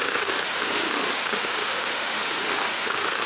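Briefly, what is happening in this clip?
Domestic cat purring faintly while being scratched under the chin, with a few light clicks of fur and hand close to the microphone.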